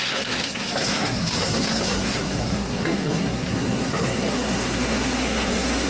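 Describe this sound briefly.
Caterpillar 311 hydraulic excavator's diesel engine running steadily.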